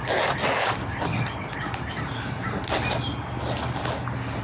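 Handling noise from a paper model engine being picked up and turned on a plastic cutting mat: two brief scraping rustles about half a second and half a second in, then a few faint clicks.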